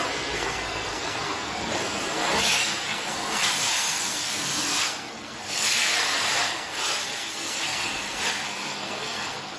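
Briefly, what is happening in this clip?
Shark upright vacuum cleaner running, sucking air through its hose attachment with a steady rushing hiss.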